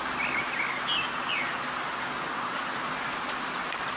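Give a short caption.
Small birds chirping in short runs of three or four quick notes, several times over, above a steady hiss and an on-and-off low hum.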